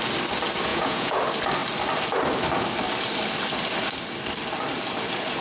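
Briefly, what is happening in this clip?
Celery and sliced onion sizzling in oil in a frying pan while they soften, with a wooden spatula stirring and scraping the pan in a few short strokes.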